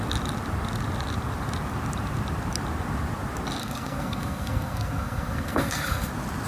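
Acetone being poured into a plastic cup of Paraloid B72 pellets, a steady soft trickle, with a click and brief rustle near the end.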